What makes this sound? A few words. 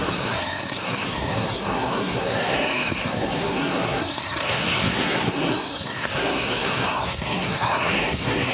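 insects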